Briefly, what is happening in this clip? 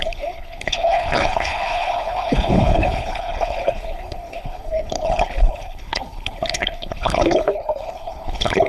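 Water gurgling and sloshing around a GoPro camera as it dips in and out of a swimming pool, heard muffled through the camera's housing, with irregular splashes and knocks.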